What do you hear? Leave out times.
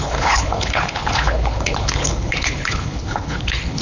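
Ground raisin pulp squeezed by hand in a cloth strainer over a steel bowl: liquid dripping and splashing back into the bowl, with irregular small wet splashes throughout.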